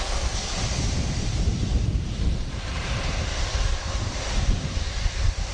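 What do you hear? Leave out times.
Airbus A330-300's Rolls-Royce Trent 700 turbofans running at low taxi power: a steady jet hiss with a faint held tone over a fluctuating low rumble.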